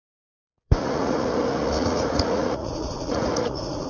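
About a second of dead silence at an edit cut, ending in a sharp click, then steady workshop background noise with the milling machine's spindle not yet turning.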